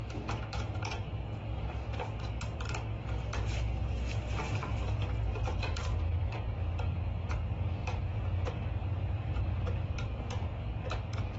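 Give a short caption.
Light metallic clicks and ticks of a hand tool and terminal hardware as cables are bolted onto a motorcycle battery's terminals. They come irregularly, in short clusters, over a steady low hum.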